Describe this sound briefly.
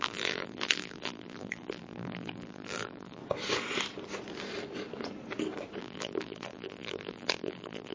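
Close-miked eating.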